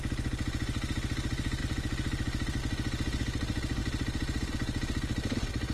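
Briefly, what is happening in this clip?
Off-road motorcycle engine running while riding.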